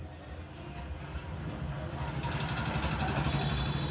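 A vehicle engine running in the background, growing louder from about halfway through.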